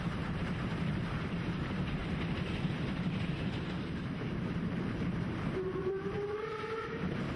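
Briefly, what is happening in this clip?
Steam locomotive working hard, heard from beside it: a steady dense rush of exhaust and running gear.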